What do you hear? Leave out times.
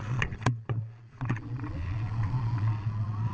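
Vehicle driving on a wet road.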